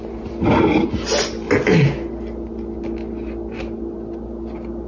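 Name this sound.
hum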